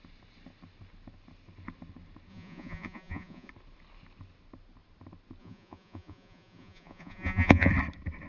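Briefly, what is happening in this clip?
Edges sliding and scraping over packed snow during a run down a ski slope, with a steady patter of small ticks from the snow surface.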